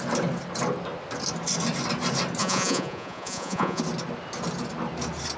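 Lump charcoal being raked and spread with a metal tool in the side firebox of a Char-Griller Smokin' Pro smoker: irregular scraping strokes of coals against the steel, loudest about one and a half and two and a half seconds in.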